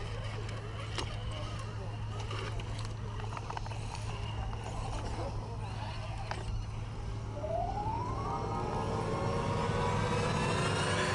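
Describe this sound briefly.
Background chatter of people talking at an outdoor gathering over a steady low hum, with faint scattered clicks.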